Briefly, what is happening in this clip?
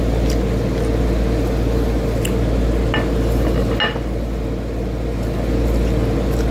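Close-up eating sounds: chewing and fingers tearing food, over a steady low hum.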